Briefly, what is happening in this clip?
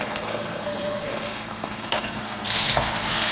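Sliced potatoes and onion sizzling in oil in a stainless skillet.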